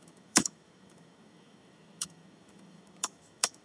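Computer keyboard keystrokes: about five faint, irregularly spaced key clicks as a few letters are typed.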